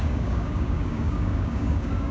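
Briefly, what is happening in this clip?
Solaris Urbino 15 city bus under way, heard from inside the cabin: a steady low engine and road rumble.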